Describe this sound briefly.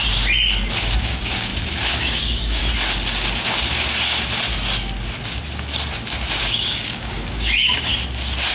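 Chickens (buff Orpington and Wyandotte hens) scratching and pecking in a pile of dry leaves, making an irregular crunching rustle of the leaves. A few short high chirps come through now and then.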